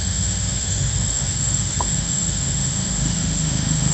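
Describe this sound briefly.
Insects calling in a steady, high-pitched drone, with a low rumble underneath.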